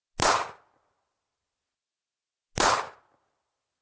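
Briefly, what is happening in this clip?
Single gunshots from a .38 revolver.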